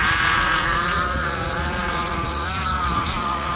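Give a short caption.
Radio-controlled model racing boats running flat out, their small motors giving a high, wavering buzz whose pitch rises and falls as the boats race and turn, with the hiss of spray and water.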